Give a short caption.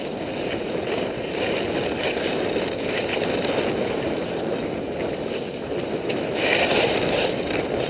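Skis scraping and hissing over hard-packed snow on a steep descent, mixed with wind rushing over the microphone.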